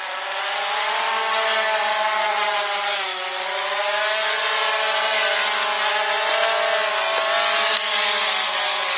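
Quadcopter's electric motors and propellers whining steadily as it descends to land, the pitch wavering up and down as the throttle is worked. A single sharp click about seven and a half seconds in as it touches down on paving stones.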